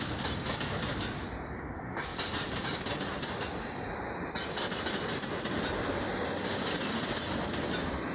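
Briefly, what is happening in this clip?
Freight cars rolling past on the rails.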